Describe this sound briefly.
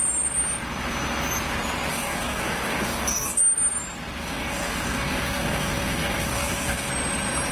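City buses (a LiAZ-5292, a Volgabus-4298 running on LNG and a MAZ-203) running as they creep past one after another in slow traffic.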